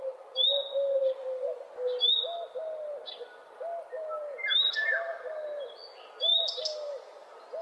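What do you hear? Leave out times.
Several birds calling together in forest.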